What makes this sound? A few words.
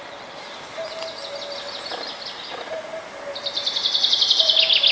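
bird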